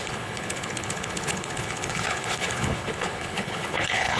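Hand handling the glossy pages of a photo book: a sharp tap about two seconds in, a lighter one a second later, and a short rustle of paper near the end as a page is taken to be turned.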